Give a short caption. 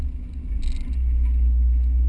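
Mercedes-Benz G320 crawling over rocks off-road: a low engine rumble that swells and eases with the throttle.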